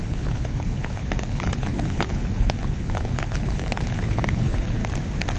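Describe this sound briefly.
Steady rain falling, with many sharp individual drop hits over a deep, constant rumble.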